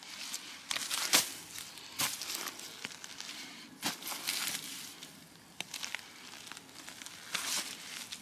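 Small hand shovel digging into wet peat bog soil and leaf litter: a series of separate crunching, tearing scrapes, the loudest about one and a half seconds in.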